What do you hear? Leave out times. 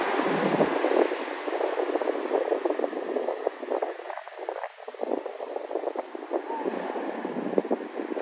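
Shorebreak surf.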